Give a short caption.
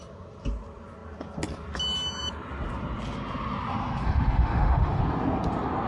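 Payment terminal's PIN pad beeping: a quick run of four short beeps and a fifth soon after, like key presses.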